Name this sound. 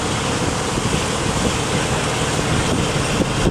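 engine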